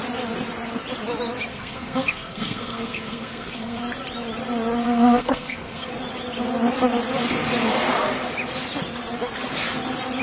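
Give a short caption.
Steady buzzing of many flying insects, with a few sharp clicks or knocks.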